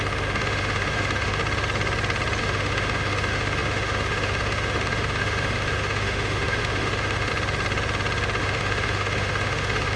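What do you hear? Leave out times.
A steady, unchanging mechanical hum with several fixed tones over a background hiss.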